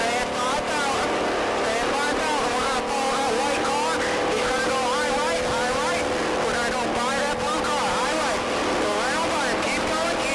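Stock car V8 engine heard from inside the cockpit, running very loud at a steady high pitch as the car laps at racing speed.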